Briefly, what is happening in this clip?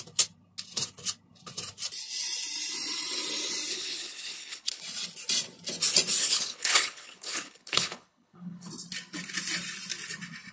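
Hand-crafting sounds from work on a foam model: irregular scraping, rubbing and tearing with short clicks, over a low steady hum.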